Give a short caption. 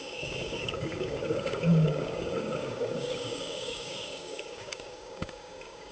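A scuba diver breathing through a regulator underwater.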